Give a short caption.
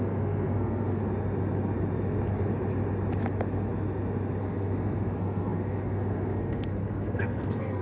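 Steady turboprop drone inside the cabin of an ATR 72 in flight: its Pratt & Whitney PW127 engines and propellers running, with a strong low hum under the cabin noise.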